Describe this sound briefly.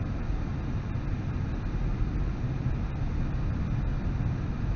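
A car's engine and tyre noise heard from inside the cabin while driving on a city road.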